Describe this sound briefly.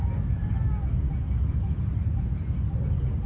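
Dusk ambience: a steady high insect drone with birds calling, including a run of short repeated notes, over a low rumble.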